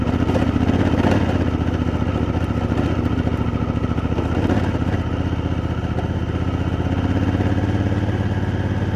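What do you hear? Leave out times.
Honda Africa Twin's parallel-twin engine running at low revs as the bike rides a rough gravel track.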